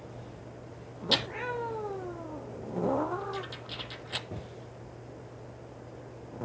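Domestic cat giving three drawn-out, complaining meows while being held and kissed, which she dislikes: a long one falling in pitch about a second in, a shorter one about two and a half seconds in, and a rising-then-falling one near the end.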